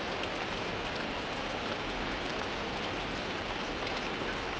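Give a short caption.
Steady rain falling: an even hiss of rain on a surface, with scattered sharper drop ticks.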